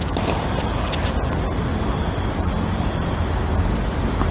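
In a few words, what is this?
tennis ball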